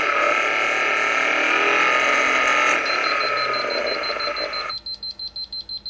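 Engine knock-sensor signal from a run with induced detonation, played back as sound, a dense mechanical noise that cuts off about four and a half seconds in. About two and a half seconds in, the Phormula KS-3 knock analyser's alarm starts a rapid high beeping, about six beeps a second, set off by knock above its alert threshold of 50; the beeping stops shortly before the end.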